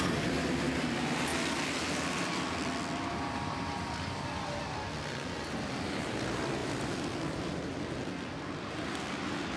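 A pack of supercross motorcycles running together at racing speed, their engines blending into one dense, steady sound with faint rising and falling pitches as riders rev.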